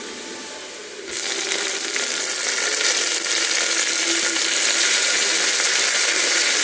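Chopped tomatoes and green chillies dropped into hot oil with frying onions in an aluminium pressure cooker: a quiet frying hiss jumps suddenly to loud sizzling about a second in, then sizzles steadily.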